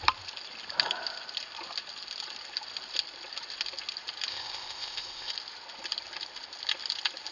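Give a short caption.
Underwater ambience heard through a camera housing: a steady crackle of many small, rapid clicks.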